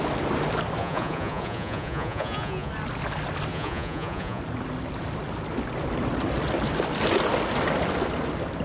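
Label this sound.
wind and waves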